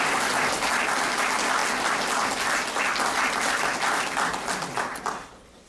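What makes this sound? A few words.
applause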